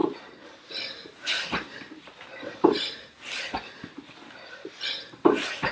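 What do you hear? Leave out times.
A woman breathing hard during sit-ups.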